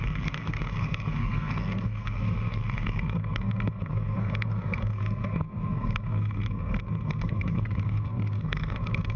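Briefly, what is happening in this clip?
Steady, loud low rumble of wind buffeting and road vibration picked up by a bicycle-mounted camera, riding at race pace in a pack on a dirt road.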